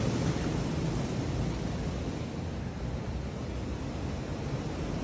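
Go-karts running on an indoor track, heard as a steady, even rushing noise with no distinct engine note.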